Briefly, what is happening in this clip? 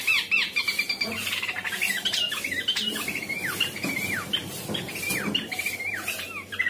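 Pelanduk semak (Horsfield's babbler) singing: each bout opens with a fast rattling trill and runs on into quick up-and-down notes.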